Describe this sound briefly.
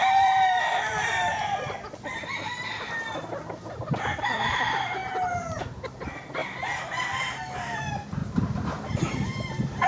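Chickens calling: roosters crow again and again, the crows overlapping one another, with clucking in between.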